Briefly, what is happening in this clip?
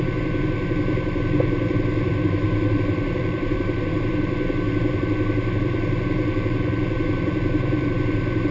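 Honda Pioneer 1000 side-by-side's parallel-twin engine idling steadily, with the vehicle standing still.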